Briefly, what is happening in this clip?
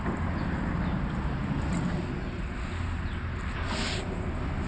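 Steady low rumble of distant road traffic.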